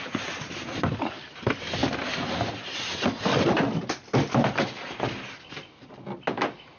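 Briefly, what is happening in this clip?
Unpacking noises: packaging rustling and being cleared away while the water heater is handled.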